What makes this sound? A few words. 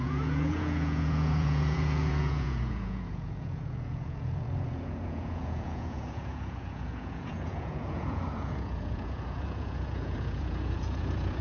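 telehandler engine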